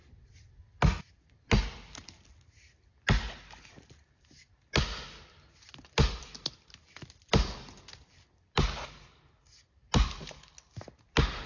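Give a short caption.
Axe chopping into a rotten, moss-covered dead tree trunk.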